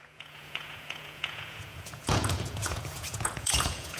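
Table tennis ball struck by bats and bouncing on the table in a doubles rally: a few faint ticks, then one loud sharp knock a little past halfway, and a quick run of clicks near the end.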